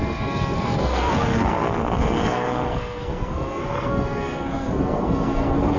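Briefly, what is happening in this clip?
Align T-REX 700N nitro RC helicopter in flight: its YS 91SR-X glow engine and rotor blades running hard.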